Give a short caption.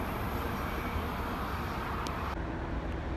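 Single-deck buses running and manoeuvring, a steady low engine rumble.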